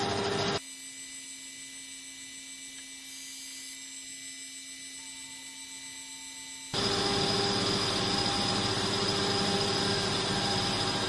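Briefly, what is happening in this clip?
Metal lathe running at 800 RPM and taking a light 0.03 mm turning cut along an aluminium bar under power feed.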